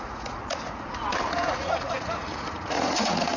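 Skateboard on concrete: sharp clacks of the board hitting the ground, wheels rolling, and a longer scraping stretch about three seconds in, typical of the board sliding or grinding along a ledge.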